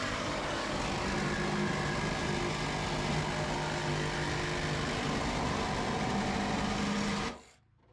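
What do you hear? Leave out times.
Milwaukee cordless angle grinder with a cut-off wheel running under load, cutting through the steel body of a Ford Explorer.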